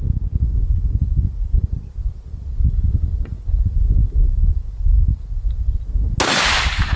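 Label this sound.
rifle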